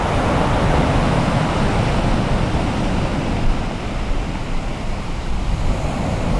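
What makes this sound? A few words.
ocean waves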